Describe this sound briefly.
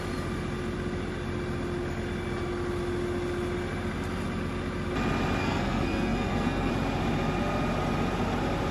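Diesel engine of an LS XR3135 compact tractor running steadily with a grapple loader on the front.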